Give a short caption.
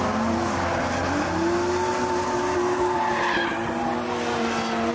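BMW E36 328is's M52 inline-six revving hard while drifting, its pitch rising and falling repeatedly with the throttle, with tyre squeal. For the first part it is heard from inside the cabin, with a deep rumble.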